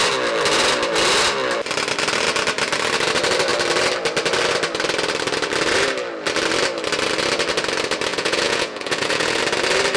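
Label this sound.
motorcycle engine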